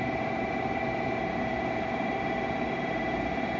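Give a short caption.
A steady tone held at one pitch.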